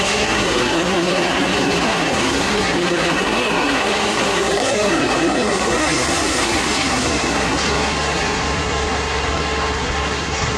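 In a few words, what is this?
train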